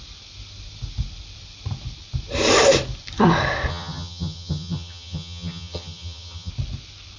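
A woman sneezes once about two and a half seconds in: one sharp, loud burst followed by a shorter breathy tail that falls away.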